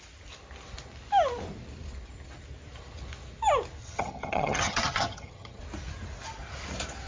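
Baby macaque whimpering: two short squeaks that fall quickly in pitch, a couple of seconds apart, then a rougher, noisier sound about a second after the second squeak.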